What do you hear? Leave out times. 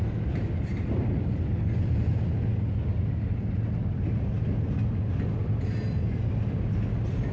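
Autorack freight cars rolling past on steel wheels, a steady loud rumble of wheels on rail.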